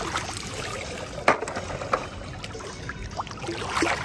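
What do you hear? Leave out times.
Water splashing and trickling as toy cars are dropped into a pool of water, with a few sharp knocks.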